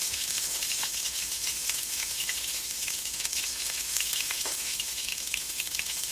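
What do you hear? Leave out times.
Battered oyster mushroom pieces shallow-frying in hot oil in a skillet: a steady crackling sizzle.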